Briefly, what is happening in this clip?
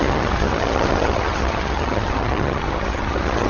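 A hailstorm: hail and heavy rain pelting down in a steady rushing noise that swells louder and shifts in character several times.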